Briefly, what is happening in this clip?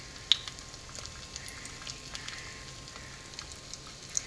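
Egg-dipped, breadcrumb-coated bread cutlets shallow-frying in a little hot oil in a pan. The oil sizzles steadily, with scattered sharp pops and crackles of spitting oil.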